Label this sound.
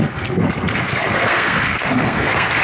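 waves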